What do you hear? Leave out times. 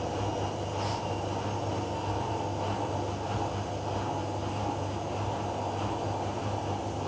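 Two front-loading washing machines running side by side, with the Miele W5748 winding down from its 1600 rpm final spin.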